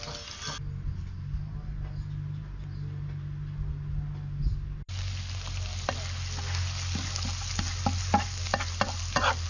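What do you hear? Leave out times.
Food frying in a wok: hot oil sizzling while a metal spatula scrapes and taps the pan, stir-frying pork with fingerroot, chillies and kaffir lime leaves.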